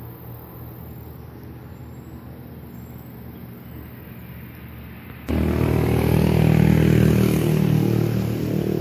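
A motor vehicle's engine running as a low, steady hum. A little over halfway through it suddenly becomes much louder and fuller.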